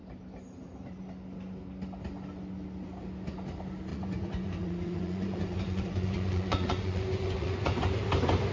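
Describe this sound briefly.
JR 213-series electric train passing close by, growing louder as it approaches and fading as it goes, its wheels clacking over the rail joints. Under it runs a whine rising steadily in pitch as the train picks up speed.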